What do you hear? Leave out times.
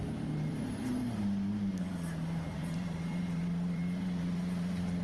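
Lamborghini Aventador's V12 engine.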